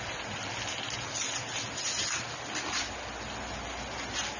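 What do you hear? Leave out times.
Plastic wrapping crinkling and rustling as it is pulled off a glass bottle by hand, in irregular bursts over a steady hiss.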